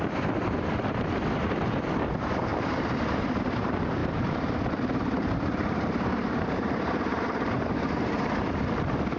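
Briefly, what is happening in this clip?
Black Hawk helicopter flying low overhead just after takeoff, its rotors and twin turbine engines making a loud, steady noise, with rotor downwash buffeting the microphone.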